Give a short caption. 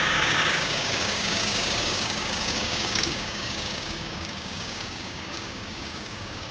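Northern Rail diesel multiple unit running beside the platform as it pulls out.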